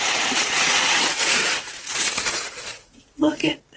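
Tissue paper rustling and crinkling as a hardback book is pulled out of its wrapping, lasting about three seconds and then stopping.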